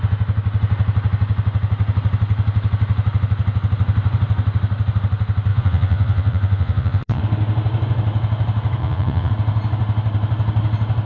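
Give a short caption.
2019 Yamaha Sniper 150's single-cylinder four-stroke engine idling steadily through its stock exhaust while warming up. A single sharp click comes late on.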